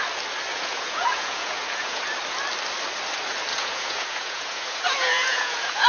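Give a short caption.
Steady rain falling throughout.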